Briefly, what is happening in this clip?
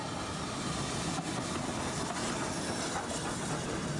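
Steam-hauled passenger train passing close by at speed: a steady rush of running noise with the wheels clattering over the rail joints.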